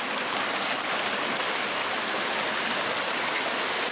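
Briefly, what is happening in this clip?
Small headwater stream running over rocks close by: a steady rush of flowing water.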